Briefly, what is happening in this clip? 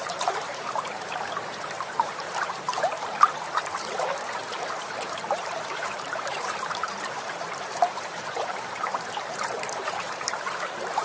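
Running water trickling steadily, like a small stream, with many tiny splashes scattered throughout.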